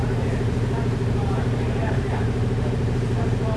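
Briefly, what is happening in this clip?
The Cummins ISB diesel of a 2007 Orion VII hybrid bus (BAE Systems HybriDrive) running loud and steady, heard from inside the cabin.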